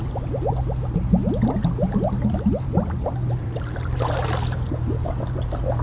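Air bubbling and gurgling out of a flexible hose held under the pond surface as water runs in to fill it, priming the hose for a siphon. It is a quick run of small rising bubble plops, with a brief splashy rush about four seconds in.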